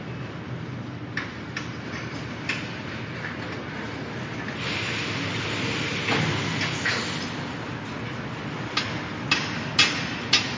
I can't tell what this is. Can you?
General construction noises.
This recording was made using a Sound Devices MixPre6ii and a stereo pair of FEL EM172 mics. Low cut on the SD which in basic mode is 80Hz (I think).
There is some processing to this recording to ‘normalize’ the levels and light EQ-ing.